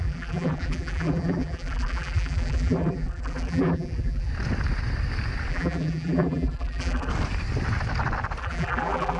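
Wind buffeting the microphone of a camera on a moving mountain bike, a steady low rumble with irregular gusty surges, mixed with the tyres rolling over a loose gravel trail.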